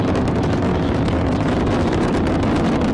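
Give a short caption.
Space Shuttle launch: the solid rocket boosters and main engines make a loud, continuous rumble full of crackling as the vehicle climbs.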